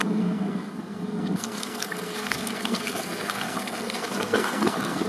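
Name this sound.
shredder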